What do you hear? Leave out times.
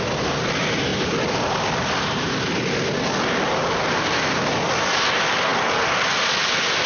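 Panavia Tornado's twin RB199 turbofan engines spooling up on the runway ahead of the take-off roll.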